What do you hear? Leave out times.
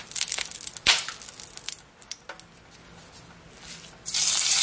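Raw minced beef frying in olive oil in a hot pan.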